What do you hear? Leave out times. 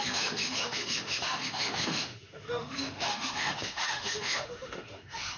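Runs of quick rasping strokes from a hand file being worked, broken by short pauses.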